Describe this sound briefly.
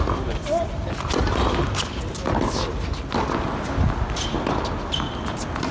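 A tennis ball bouncing on the hard court and struck by rackets in a rally: a series of sharp knocks.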